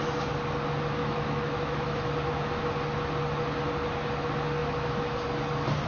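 Steady hum and hiss of kitchen machinery, with a faint steady whine that stops near the end.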